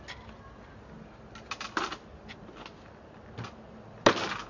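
Hatchet chopping into a large fish on a wooden cutting board: a few lighter knocks, then one sharp, loud chop near the end.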